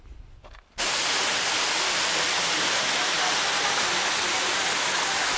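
A few faint footsteps on a dirt trail, then, about half a second in, the steady rush of a small waterfall pouring into a rock pool starts abruptly.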